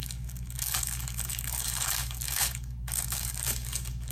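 Crinkling plastic packaging as a pack of thin plastic magnifying sheets in its plastic sleeve is handled, with short rustles about one, two and two and a half seconds in, over a steady low hum.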